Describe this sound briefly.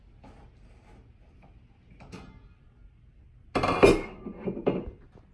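Dishes and utensils being handled at a kitchen sink: scattered light clinks and knocks.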